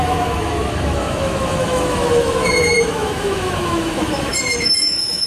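X'Trapolis electric train moving along the platform as it slows to a stop, its motor whine falling steadily in pitch over a rumble of wheels. There are short high-pitched wheel squeals about three seconds in and again from about four and a half seconds, and the sound fades near the end.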